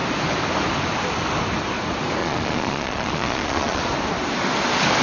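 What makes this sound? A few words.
ocean waves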